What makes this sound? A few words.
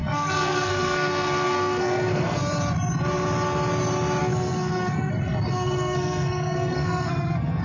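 vehicle horn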